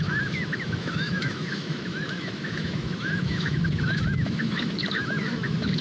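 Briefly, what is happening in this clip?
A flock of birds calling.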